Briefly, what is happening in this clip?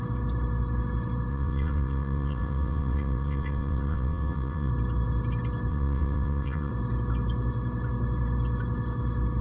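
Small reef aquarium's equipment running: a steady pump hum with a faint whine, over trickling water with scattered tiny drips and pops.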